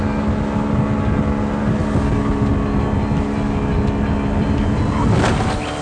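A dory's outboard motor running steadily at speed, with wind and water rushing past as the flat-bottomed boat runs in through the surf. About five seconds in, there is a brief loud splash of spray over the bow.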